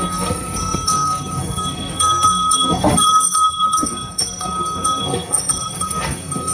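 Goats' hooves clattering on the wooden floor of a milking parlour as the goats file out through a doorway, with irregular knocks and a louder burst about two and a half seconds in, over a steady high whine.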